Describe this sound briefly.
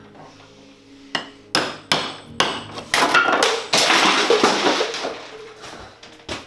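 Hand-tool woodworking: a wooden mallet knocking a chisel into wood, in uneven runs of sharp knocks separated by pauses.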